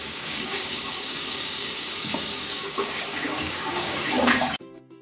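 Kitchen tap running water into the sink while hands wash something under the stream, with a few light knocks against the sink. The running water stops abruptly near the end.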